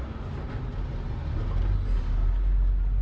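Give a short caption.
Motorhome driving, its engine and tyre rumble heard from inside the cab.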